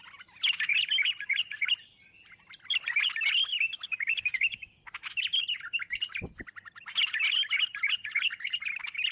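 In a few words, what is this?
bulbul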